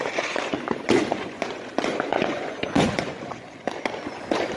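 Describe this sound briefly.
Many fireworks going off at once: an unbroken, irregular string of sharp bangs and pops, some near and loud, others fainter and farther off.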